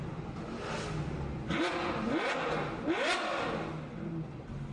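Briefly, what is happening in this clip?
Supercar engine accelerating hard. Its note climbs and drops back with each of several quick upshifts, eases off for a moment.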